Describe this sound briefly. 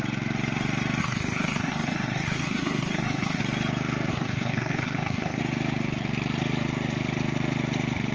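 A walk-behind power tiller's engine runs steadily while the tiller churns through wet paddy mud.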